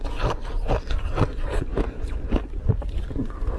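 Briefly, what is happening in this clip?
Close-miked crunching of a block of mixed-berry ice coated in matcha powder being chewed, a dense irregular crackle of breaking ice.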